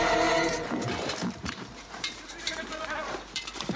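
A sustained chord from the film score cuts off within the first second. After it come quieter, scattered knocks and clinks of a galloping horse and rider.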